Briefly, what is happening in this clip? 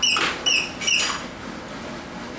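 Vizsla puppies at play on a blanket among toys: scuffling and light knocks.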